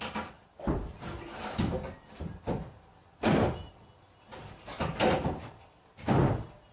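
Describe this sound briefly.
Wooden knocks and thuds at irregular intervals, with some scraping between, as 2x4 framing lumber is handled and knocked into place in the wall framing of an opening.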